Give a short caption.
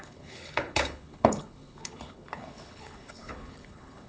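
A serving spoon scraping and knocking inside a metal pot as food is scooped out, with several sharp clinks.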